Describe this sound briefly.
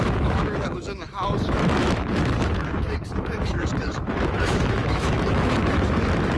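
Strong wind buffeting the phone's microphone: a loud, constant rumble that largely drowns out a man's talking.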